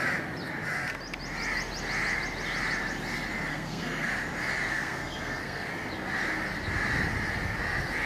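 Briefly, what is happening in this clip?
Crows cawing over and over.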